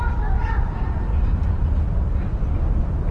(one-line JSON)
{"title": "Bruno-Apitz-Straße, Berlin Buch - building block, inner yard, early evening ambience", "date": "2021-09-05 19:30:00", "description": "Berlin Buch, inner yard between building blocks, domestic sounds on a Sunday early evening in late Summer\n(Sony PCM D50, Primo EM172)", "latitude": "52.63", "longitude": "13.49", "altitude": "59", "timezone": "Europe/Berlin"}